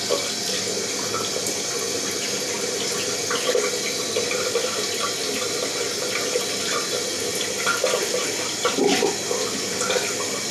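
Water running steadily from a tap into a bathroom sink, with a few brief splashes as a safety razor is rinsed and a face is washed under it.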